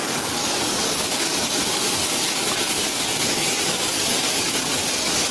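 Steady rushing of waterfall water, an even hiss that does not let up, with one brief click near the end.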